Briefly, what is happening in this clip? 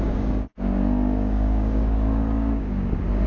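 Sport motorcycle engine pulling along a highway, its note rising with the throttle and dropping back at each gear change or roll-off, several times, over a steady low wind rumble.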